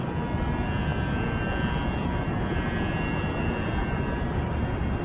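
City street traffic noise: a low rumble with a steady high whine of several tones over it, which fades out near the end.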